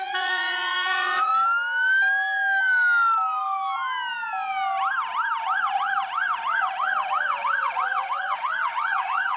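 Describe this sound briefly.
Several fire engine sirens sounding together as a salute to the new truck.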